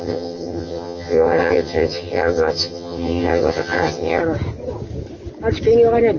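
A woman's voice speaking in short, wavering phrases with pauses between them.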